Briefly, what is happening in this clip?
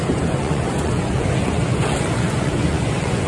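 Steady rush of turbulent water pouring through a dam spillway outflow.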